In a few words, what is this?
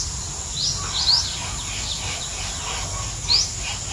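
bird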